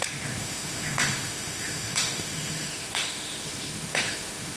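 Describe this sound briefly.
A series of sharp clicks or knocks.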